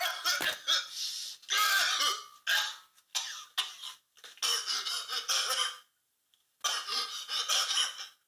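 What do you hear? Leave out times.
A man's exaggerated choking and coughing noises in quick bursts, made to sound like a beat.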